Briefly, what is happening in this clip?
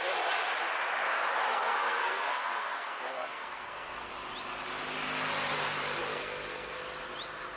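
Airbus A320-family twin-jet airliner on final approach with its landing gear down.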